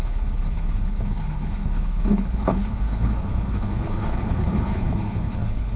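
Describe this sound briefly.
Heavy-duty wrecker's diesel engine running with a steady low rumble as the truck creeps forward, heard from inside the cab.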